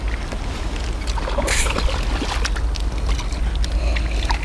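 Water lapping and sloshing against shoreline rocks over a steady rumble of wind on the microphone, with light clicks and knocks from the spinning rod and reel being handled and a short splashy hiss about two seconds in.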